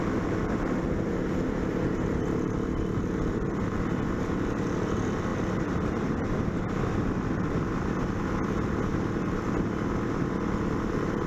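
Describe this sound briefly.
Yamaha Fazer 250 motorcycle engine running steadily at cruising speed on the road.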